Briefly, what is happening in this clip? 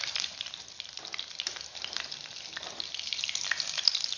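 Battered cauliflower pakoras deep-frying in hot oil in a kadhai: a continuous crackling sizzle with many quick pops, as a wire-mesh skimmer turns them in the oil.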